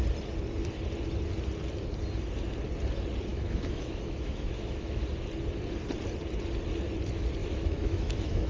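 Wind buffeting the microphone of a camera carried on a moving bicycle: a steady, fluctuating low rumble with a faint even hum underneath.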